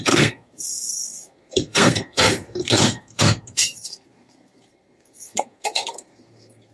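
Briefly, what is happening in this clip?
Powder measure being worked by hand: a run of sharp metallic clicks and clinks as the handle is cycled.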